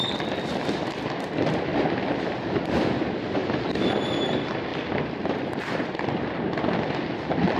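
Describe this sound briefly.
Many fireworks going off at once: a continuous dense crackle of firecrackers and bangs.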